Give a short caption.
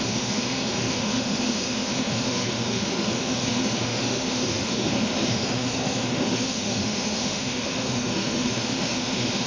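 Steam locomotive 3642, a NSWGR 36 class 4-6-0, hissing steadily as steam escapes at its front end while it stands on a turntable.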